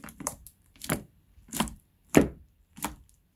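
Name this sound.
slime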